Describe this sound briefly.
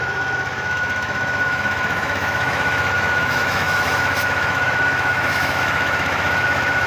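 Motoyama 16 HP concrete cutter's petrol engine running steadily.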